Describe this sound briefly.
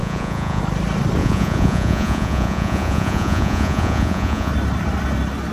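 Motorcycle engine running with road noise, heard from the moving bike on a rough dirt road.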